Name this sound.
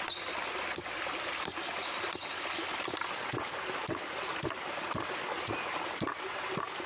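knife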